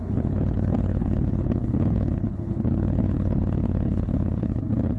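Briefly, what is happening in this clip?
Triumph Scrambler motorcycle engine running under way.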